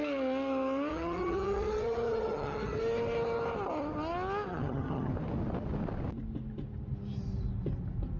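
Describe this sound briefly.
Suzuki GSX-R1000 inline-four with a full Akrapovic exhaust revving hard again and again, its pitch climbing and dropping with each burst of throttle, heard from inside a following car.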